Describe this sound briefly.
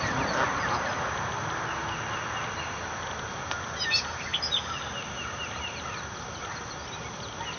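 Outdoor birdsong: small birds calling in short, quickly repeated chirp series over a steady high insect-like whine.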